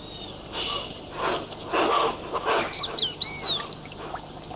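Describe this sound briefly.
Birds calling.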